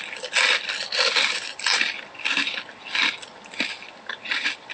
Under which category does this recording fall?
Sound effects > Human sounds and actions